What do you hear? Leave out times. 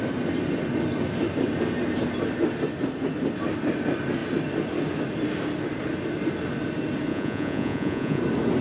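Double-stack intermodal container train rolling past at close range: a steady rumble of steel wheels on rail with a rapid clickety-clack.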